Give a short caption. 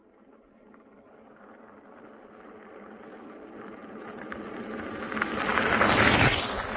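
A road vehicle approaching and passing.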